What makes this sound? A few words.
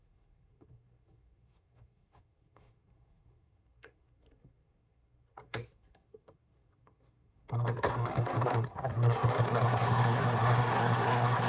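sewing machine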